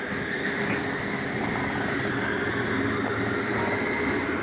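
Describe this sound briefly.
RV living-room slide-out retracting.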